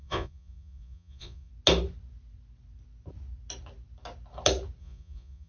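Plastic LEGO bricks and plates clicking and tapping as they are pressed together and set down on the table: a handful of short, sharp clicks, the two loudest about one and a half and four and a half seconds in.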